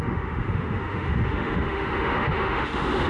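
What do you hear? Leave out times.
Spirit Airlines Airbus A320-family airliner on final approach.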